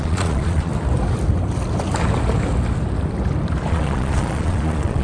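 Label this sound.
swimmer splashing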